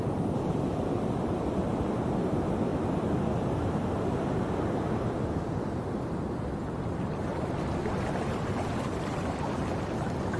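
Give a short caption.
Small surf breaking and washing up a sandy beach.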